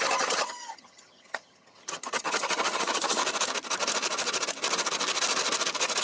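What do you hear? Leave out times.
Handsaw sawing through the woody base of an alagaw shrub in quick back-and-forth strokes.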